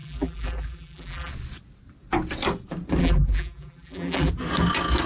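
Keys jangling and clicking in a Cadillac trunk lock as the trunk is unlocked: a string of sharp metallic clicks and knocks, with one heavier thump about halfway. Before that, soft rubbing of a towel on windshield glass.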